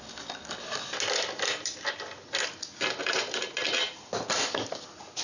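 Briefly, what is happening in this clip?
Hands working on a Honda CRF250L's plastic bodywork, a side panel being unclipped and pulled free: an irregular run of clicks, knocks and rattles.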